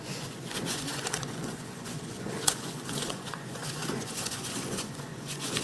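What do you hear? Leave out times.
Shredded newspaper rustling and crinkling in quick, irregular crackles as pet mice scurry through it.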